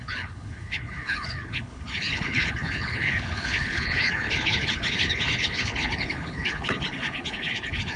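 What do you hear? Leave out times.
A flock of seabirds calling over the sea.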